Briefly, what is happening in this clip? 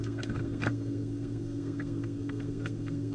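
Scattered light clicks and taps of thermostat wires being handled and fitted into the terminals of a Honeywell HZ322 zone control board, over a steady low hum.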